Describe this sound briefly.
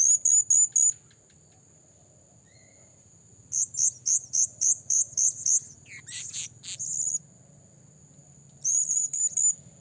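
Blue-crowned hanging parrot (serindit) calling.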